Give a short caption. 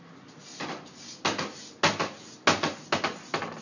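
Wooden kitchen cabinet door banged open and shut against its frame, again and again, by a cat inside the cupboard. About eight sharp knocks, each with a short clatter, come in uneven groups.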